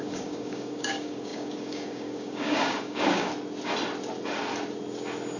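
Fork mashing boiled potatoes in a ceramic bowl: soft, scattered scrapes and knocks of the fork against the bowl.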